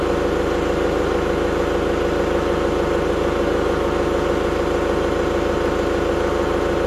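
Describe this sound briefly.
John Deere 120 excavator's diesel engine idling steadily.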